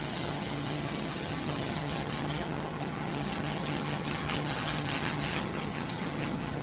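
A long-handled brush scrubbing a bus windshield in rapid back-and-forth strokes, starting about one and a half seconds in and stopping near the end, over a steady low hum.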